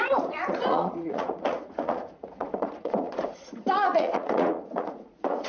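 A man and a woman shouting and screaming without words as they struggle, with thuds from the scuffle.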